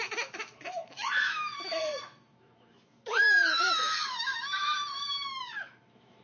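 Baby laughing in short choppy bursts, then a loud, long, high-pitched squeal of delight that falls in pitch at the end.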